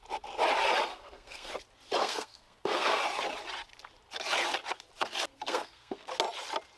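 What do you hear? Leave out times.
A spoon or spatula scraping and stirring in a metal cooking pan, as sugar, water and food colour are mixed into syrup.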